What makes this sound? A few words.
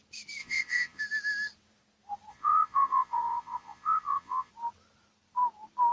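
whistling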